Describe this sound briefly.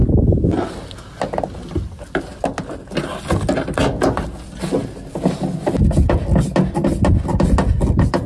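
A plastic van interior trim panel being handled and pushed into place against the metal body: scattered clicks, taps and knocks of plastic, with quiet talk between two people.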